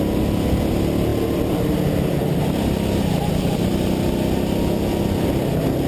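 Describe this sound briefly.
Go-kart engine heard close up from a camera on the kart, running hard through a lap.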